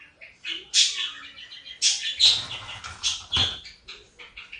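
Small birds chirping in short bursts and quick trills, with a single soft knock about three and a half seconds in.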